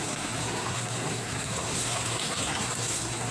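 Water poured from a container into a wok of simmering stew, running into the coconut-milk sauce with a soft, steady splashing and bubbling.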